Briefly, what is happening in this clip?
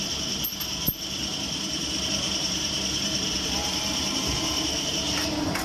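EMCO Turn 340 CNC lathe running a turning cycle: a steady high whine from the running machine with coolant spraying.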